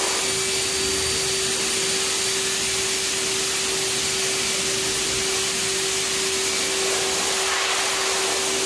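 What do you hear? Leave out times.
A running machine's steady hum with an even hiss.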